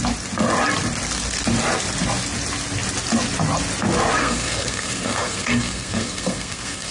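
Chopped onion sizzling in hot oil in a nonstick pan as a spoon stirs and scrapes through it, with two sharp taps of the spoon against the pan in the second half.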